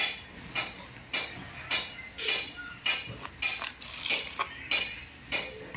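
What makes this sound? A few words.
handling noise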